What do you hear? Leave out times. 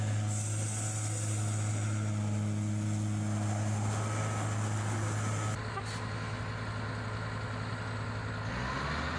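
Heavy truck engine running steadily.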